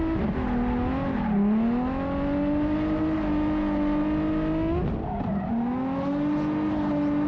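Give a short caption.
A drift car's engine revving hard while sliding.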